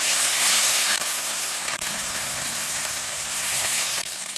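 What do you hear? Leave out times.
Stir-frying in a non-stick wok over a gas burner.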